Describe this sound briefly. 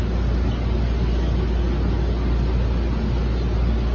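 A steady low rumble of background noise, even throughout, with no voice.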